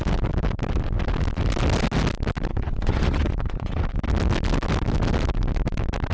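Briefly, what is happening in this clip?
Strong, gusty storm wind buffeting the microphone: a loud, continuous low rumble with a hiss that swells several times as gusts strengthen.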